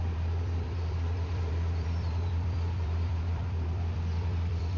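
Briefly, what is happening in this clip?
Tour boat's engine running with a steady low drone, over the rushing noise of the churning wake.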